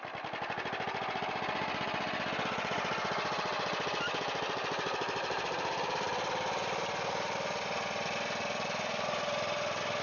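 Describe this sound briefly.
Motor Sich MB-8 walk-behind tractor's engine running steadily under load as it pulls a plough through the soil.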